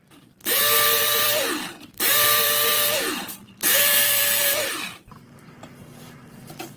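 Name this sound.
knife sharpener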